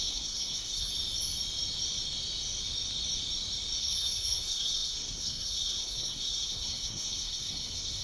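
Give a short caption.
Nocturnal rainforest insect chorus: a dense, steady, high-pitched buzzing and trilling, with one voice pulsing rapidly. A few faint, short, higher notes are scattered through it.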